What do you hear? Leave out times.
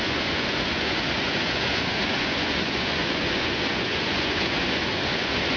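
Steady rushing of water spilling over a river weir, an even roar with no breaks.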